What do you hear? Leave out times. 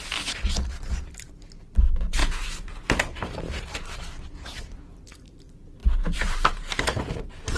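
Glossy magazine pages being turned, bent and smoothed flat by hand close to the microphone: irregular crisp crackles, swishes and snaps of stiff coated paper.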